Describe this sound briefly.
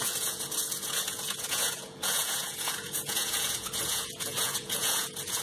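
Aluminium foil crinkling and rustling as hands roll it tightly around a soft biscuit-dough log, a dense crackle of many small clicks.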